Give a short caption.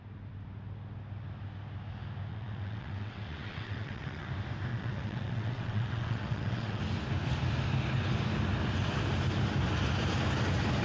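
A pair of Class 66 diesel locomotives with their EMD two-stroke V12 engines, top-and-tailing a railhead treatment train of tank wagons, running past.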